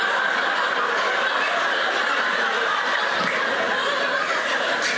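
Theatre audience laughing, a steady sustained wave of crowd laughter.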